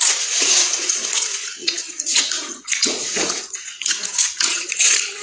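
Crunching and chewing crisp fried potato chips: a quick run of sharp, crackly bites.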